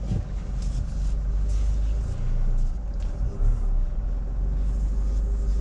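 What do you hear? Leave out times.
Cabin sound of a Nissan Navara's 2.5-litre four-cylinder diesel running at low speed, with scattered clicks and knocks from the cabin.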